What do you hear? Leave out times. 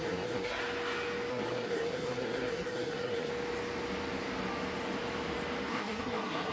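Middleby Marshall PS360 conveyor pizza oven running at 480 degrees: a steady rushing noise from its blower fan, with a constant mid-pitched hum throughout.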